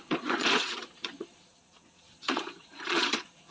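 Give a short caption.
Plastic chair being stacked onto other plastic chairs.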